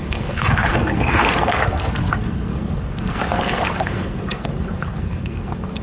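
Water splashing and dripping around a landing net as a freshly landed asp is lifted and handled in shallow water, in two spells about a second and about three seconds in. A single sharp click comes about four seconds in.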